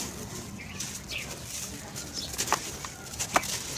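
Hands crushing crumbly grey sandy chunks in a plastic tub: a gritty, hissing crumble of grains and powder pouring between the fingers, with two sharper crunches in the second half.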